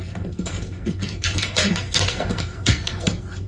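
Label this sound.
dog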